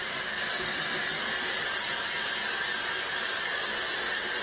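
Handheld hair dryer blowing steadily, a constant airy hiss at one unchanging speed.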